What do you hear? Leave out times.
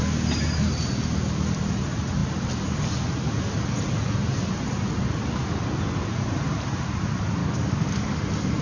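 Steady outdoor background rumble like distant road traffic, an even low hum and hiss that doesn't change, with a couple of faint brief high chirps.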